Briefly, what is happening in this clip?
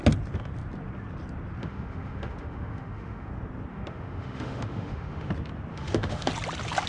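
Water splashing and trickling around a kayak while a hooked fish is fought and netted. A few sharp knocks of gear sound along the way.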